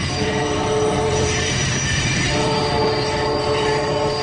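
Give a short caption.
Passing freight-style train, the Canadian Pacific Holiday Train. A locomotive horn sounds a chord in long blasts.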